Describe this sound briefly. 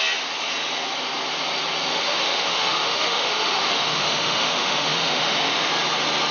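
Jobsite table saw running and ripping pallet boards lengthwise, a steady loud whine of the blade cutting through the wood over the motor's hum.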